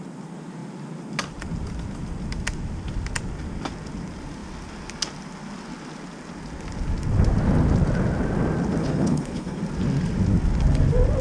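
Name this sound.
bicycle ride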